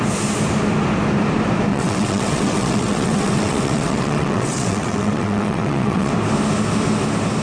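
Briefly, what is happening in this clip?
R32 New York City subway train pulling out of the station: a loud, steady rumble of steel wheels on rail with a low hum.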